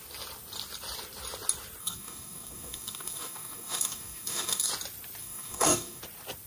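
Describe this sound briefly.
Light rustling and small clicks of gear being handled.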